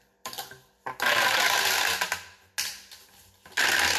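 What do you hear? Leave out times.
Joined plastic pop tubes being stretched out, their corrugated ribs snapping open in three quick runs of rapid crackling clicks.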